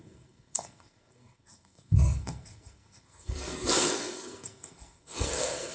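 A short baby coo right at the start, then handling noises as the infant is moved on a blanket: a click, a dull bump, and two stretches of soft rustling, breathy noise.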